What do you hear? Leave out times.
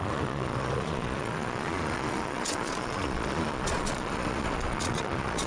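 Steady wind on the microphone over small waves lapping in shallow water.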